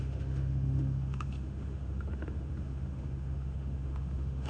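A steady low mechanical hum, engine-like, with faint scattered clicks and crunches over it and a few sharper clicks near the end.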